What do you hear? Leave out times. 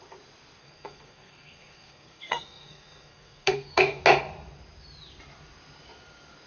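Hammer blows on wood.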